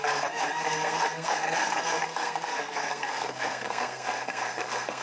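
Blender at maximum speed crushing frozen lulo fruit pulp with water, a loud steady motor whirr with frequent knocks of frozen pieces against the jar. The motor note drops a little about two-thirds of the way through.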